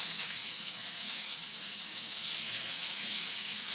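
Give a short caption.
Kingfish steaks sizzling steadily as they shallow-fry in hot avocado oil in a skillet.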